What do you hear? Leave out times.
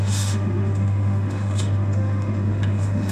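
Close-up eating sounds: chewing and small mouth clicks.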